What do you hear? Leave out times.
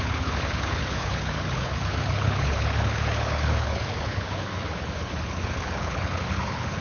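Diesel farm tractors, Ford and Massey Ferguson, running at low road speed as they drive past one after another.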